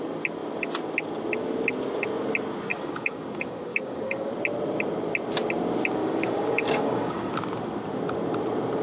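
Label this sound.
car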